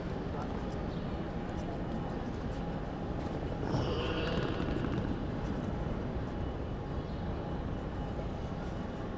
berlin, europaplatz: main station - the city, the country & me: soundwalk through main station
binaural soundwalk through the main station
the city, the country & me: may 12, 2014
Berlin / Germany, Germany, May 2014